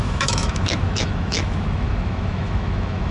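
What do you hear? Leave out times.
Freshly landed trevally making short croaking clicks, scattered in small groups, over a steady low rumble.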